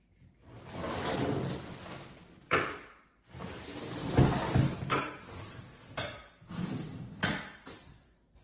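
Stoneware crocks being slid and set down on a hardwood floor: a long scrape, then several sharp knocks and thuds of heavy ceramic against wood.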